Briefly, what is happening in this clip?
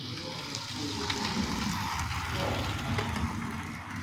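Model train running along the layout's track: a steady rushing whir with a few faint ticks.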